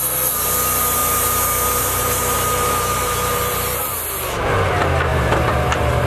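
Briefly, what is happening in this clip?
Wood-Mizer portable band sawmill running, its engine going throughout.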